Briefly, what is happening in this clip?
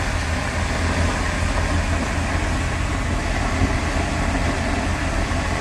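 High-pressure water jet blasting a ship's hull bottom to wash off marine growth: a loud, steady hiss and splash over a low engine drone.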